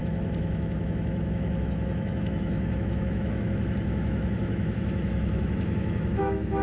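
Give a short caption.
Freight train of tank cars rolling away with a low rumble.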